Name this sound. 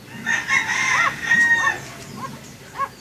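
puppy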